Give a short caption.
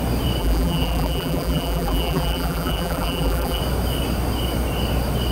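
Night insects: crickets chirping in an even, repeating pulse, over steady high-pitched trills from other insects that break off briefly now and then.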